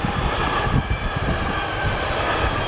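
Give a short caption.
Electric-hauled freight train of trailer-carrying wagons passing close by.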